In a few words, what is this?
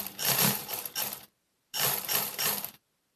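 sewing machine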